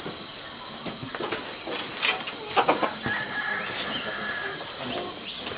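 A steady, high-pitched insect drone holding one unbroken tone. A few scattered clicks and knocks sound over it, the sharpest about two seconds in.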